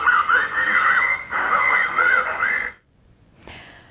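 A voice message played through a police car's roof loudspeaker, thin and tinny, urging residents to stay at home. It cuts off sharply about three seconds in, and a brief faint hiss follows near the end.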